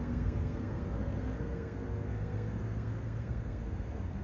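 Steady low outdoor rumble with the faint hum of a distant engine, which fades out about halfway through.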